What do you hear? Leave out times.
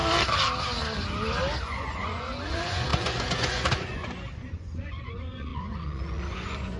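Drift cars' engines revving up and down while their tyres squeal and skid as they slide around the track.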